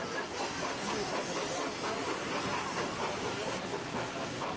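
Heritage steam train running, with steady rail noise and steam hiss.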